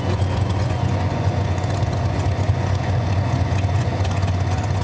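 Pro stock 4x4 pulling truck's engine idling steadily after its pull.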